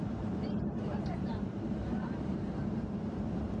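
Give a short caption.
Cabin noise inside a Boeing 737-800 on the ground: the CFM56 jet engines give a steady hum at low taxi power, with no rise in thrust.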